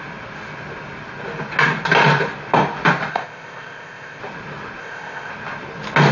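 Puppets and props being handled as one hand puppet is set down and another picked up: a short run of knocks and rattles about one and a half seconds in, then a louder single thump near the end.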